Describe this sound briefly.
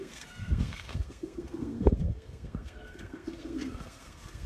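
Domestic pigeons cooing.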